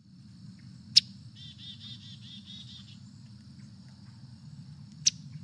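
A field recording of scarlet tanager calls. Two sharp, loud call notes come about four seconds apart, with a quick run of short repeated notes between them. Under them run a steady high insect trill and a low background rumble.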